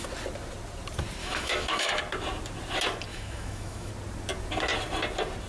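Handling noise: a few scattered light knocks and scrapes as a plastic CPAP machine is set and shifted against a sheet-steel drawer, over a faint steady low hum.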